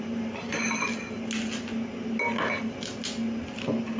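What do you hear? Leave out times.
Kitchen prep sounds.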